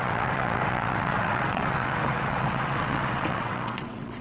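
A motor running steadily, with a rushing noise over a low hum and a few faint clicks; about four seconds in it drops off sharply to a quieter, different low hum.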